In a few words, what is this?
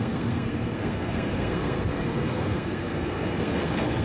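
train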